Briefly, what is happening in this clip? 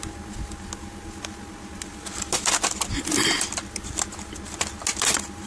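Clear plastic blister packaging handled and flexed in the hands: scattered sharp clicks and snaps.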